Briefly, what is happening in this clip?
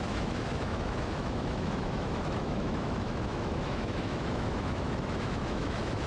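Steady, loud wind rush buffeting the microphone of a motorcycle riding at highway speed.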